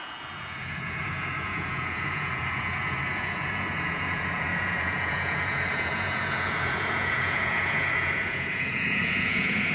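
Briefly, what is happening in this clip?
N gauge model diesel multiple unit running on the track: a steady electric motor whine with wheel and rail noise.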